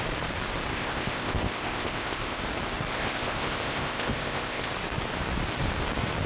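Steady hiss of an old film soundtrack, with two faint clicks a little under one and a half seconds in.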